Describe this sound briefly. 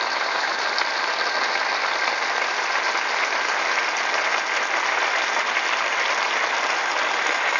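Seafood paella stock boiling hard in a wide paella pan: a steady, dense bubbling and crackling.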